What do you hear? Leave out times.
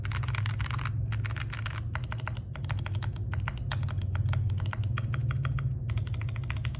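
Fast typing on a Pegasus Alice mechanical keyboard with Gateron Limbo tactile switches, an FR4 plate and Kat Alpha keycaps: a dense, continuous run of keystrokes broken by a few brief pauses, over a steady low hum.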